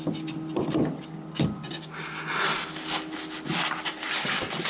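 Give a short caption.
Pieces of wood knocking and rubbing as they are handled and fitted.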